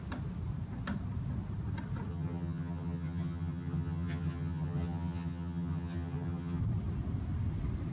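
A few faint, scattered light taps and clicks as a plastic bucket of rust-remover solution is stirred by hand, over a low steady hum.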